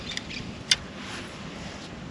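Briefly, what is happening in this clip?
Birds chirping a few times in short high calls.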